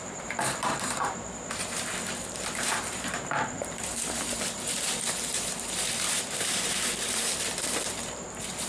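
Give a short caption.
Cardboard knife box being handled and opened, the tray slid out of its sleeve with scattered taps and scrapes. Plastic bubble wrap rustles and crinkles as a small folding knife is unwrapped.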